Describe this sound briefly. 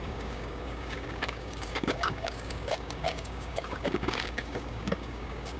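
Scattered clicks and light metallic taps of hands handling the work at an industrial sewing machine.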